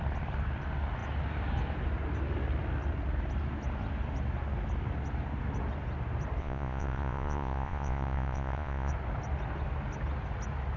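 Heavy diesel truck engines running at low speed as the trucks drive past, a steady low rumble. Faint regular high ticking, two or three a second, sits above it.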